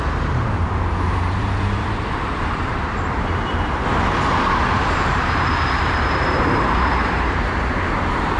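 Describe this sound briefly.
Road traffic: cars passing close by, a steady rush of tyre noise and engine hum.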